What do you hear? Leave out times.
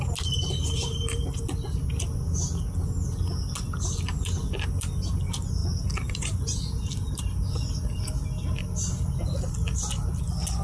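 Wet, sticky clicks of bare fingers mixing rice and gravy on a banana leaf, and of mouthfuls being chewed. Small birds chirp in the background, with two short whistled notes, over a steady low rumble.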